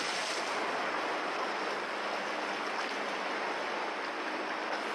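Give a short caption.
Steady wash of sea surf against the shore rocks, an even rushing that swells a little now and then.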